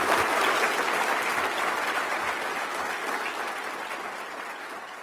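Audience applauding, loudest at the start and slowly dying away.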